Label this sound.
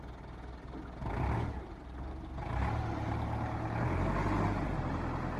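forklift engine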